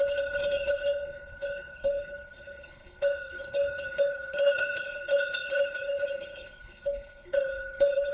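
A cencerro, a cowbell-style metal bell hung on a grazing mare's collar, clanking again and again as she jerks her head tearing at giant cane. The strikes come irregularly with a ringing tone held between them, and there are two short lulls.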